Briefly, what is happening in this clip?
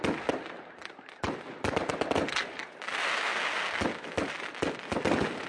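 Aerial fireworks going off in quick, irregular succession: launch thuds and bursting bangs with crackle, one after another with no break.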